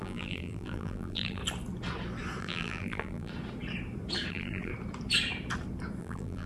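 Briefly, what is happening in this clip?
Close-miked chewing of a mouthful of sautéed asparagus with the lips closed: soft wet mouth clicks and smacks.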